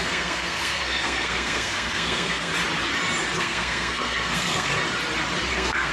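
Steady background hiss of room noise, with a few faint light clicks and taps.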